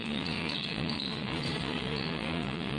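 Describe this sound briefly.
Water spraying from a garden hose onto a lawn, a steady hiss.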